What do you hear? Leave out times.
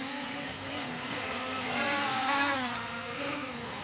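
P18 Pro quadcopter's brushless motors buzzing, first at a steady pitch as it hovers.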